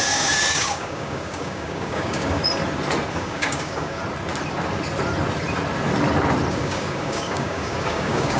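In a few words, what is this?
sack-sewing machine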